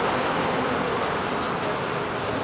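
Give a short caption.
Steady city road traffic, cars passing on the street.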